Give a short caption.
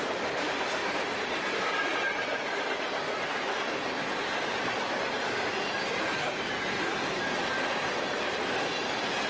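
Long freight train's intermodal cars rolling steadily past, steel wheels on rail, with a faint, wavering squeal from the wheels.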